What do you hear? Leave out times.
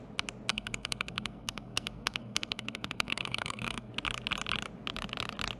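Typing on a mechanical keyboard with lubed Akko CS Silver linear switches in a Tofu65 V3 with a brass plate and Cherry-profile PBT keycaps: a fast, continuous stream of key clacks as the keys bottom out, with a few short pauses.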